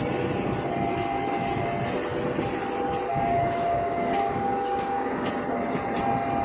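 KAI diesel-electric locomotive running as it moves slowly past during shunting: a steady engine rumble with a few whining tones that shift in pitch, and irregular sharp high clicks two or three times a second.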